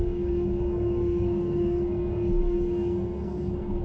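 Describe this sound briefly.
Kubota KX080-4 excavator's diesel engine running under hydraulic load, heard from inside the cab as the bucket digs at tree roots: a steady low drone with a constant high hum over it.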